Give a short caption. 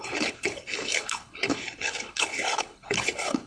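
Refrozen powdery ice being bitten and chewed right at the microphone.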